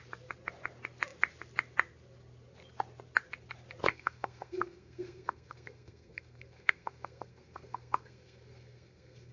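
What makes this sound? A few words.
kissing sound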